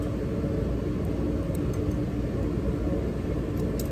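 Steady low mechanical hum and rumble of machinery in the room, with a few faint metallic clicks of stainless steel surgical instruments (needle holders) being handled, a few about a second or two in and a couple more near the end.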